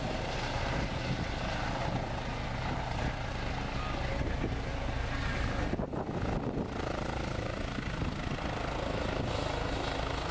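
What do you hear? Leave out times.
Eurocopter EC135 helicopter landing, with steady rotor and turbine noise and a thin high turbine whine as it hovers low and settles onto its skids.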